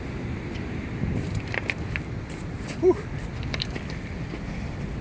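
Steady roar of ocean surf from big waves, with scattered crunching footsteps on beach pebbles.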